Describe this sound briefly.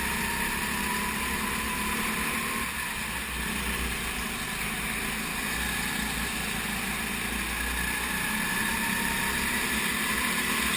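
Racing kart engine at race pace, heard onboard, its pitch repeatedly rising along the straights and falling back into the corners.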